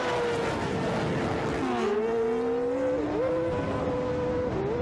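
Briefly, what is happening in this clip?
High-revving racing engines revving and accelerating, their pitch rising and falling repeatedly.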